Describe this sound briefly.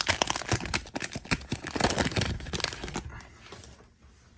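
Foil wrapper of a Panini Contenders football card pack being torn open and crinkled.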